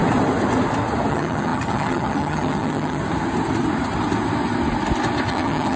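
Miniature railway train running along the track and moving away, its wheel and engine noise steadily fading.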